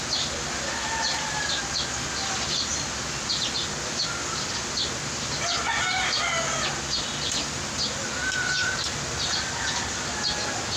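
A rooster crows once, about five and a half seconds in, over a steady low background noise and scattered small clicks.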